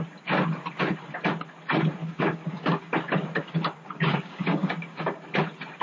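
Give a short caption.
Front-loading washing machine in its wash cycle.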